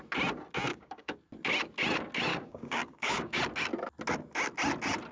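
Ridgid cordless drill/driver backing out the screws of an electrical enclosure cover, running in a quick series of short bursts, about four a second.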